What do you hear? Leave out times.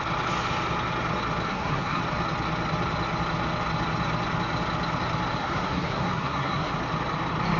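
Diesel bus engine running close by.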